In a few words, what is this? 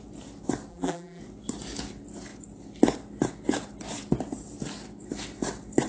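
mixing bowl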